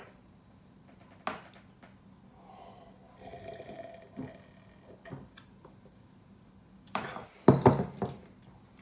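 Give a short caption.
Someone taking a sip of carbonated strawberry cream soda from a metal tankard: small scattered knocks and clinks of the mug being handled, sipping and swallowing.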